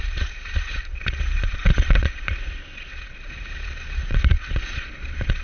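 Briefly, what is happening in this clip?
Skis sliding and scraping over packed snow on a downhill run, with wind buffeting the microphone in uneven gusts.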